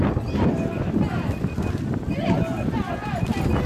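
Rough outdoor rumble with irregular knocks and rattles, and faint distant voices shouting a couple of times.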